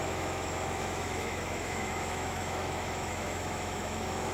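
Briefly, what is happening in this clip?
An engine running steadily, with a strong low hum and no change in speed.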